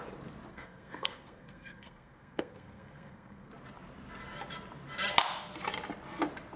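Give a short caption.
Scattered light metallic clicks and clatters of a capillary thermal cut and its wire terminals being handled and pulled off the flange heating element of an electric water heater.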